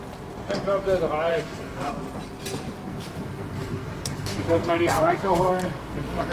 berlin, bürknerstraße: in front of radio aporee - begrünungsaktion / planting action
19.04.2009 13:00 sonntag mittag, baumscheibenbepflanzung / suday noon, planting action around tree